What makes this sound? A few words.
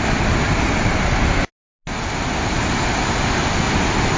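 floodwater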